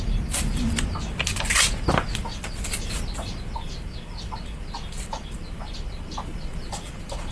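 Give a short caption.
Masking tape pulled off the roll and torn in a few short rips.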